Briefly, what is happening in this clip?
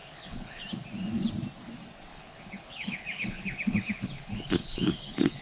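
Forest ambience: birds chirping in repeated quick runs of short high notes, over low animal knocks and rustling.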